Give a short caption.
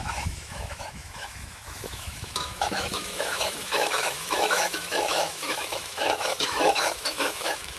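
Steel ladle scraping and stirring sliced onions, green chillies and curry leaves frying in a black iron kadai, a quick run of scraping strokes with a sizzle beneath.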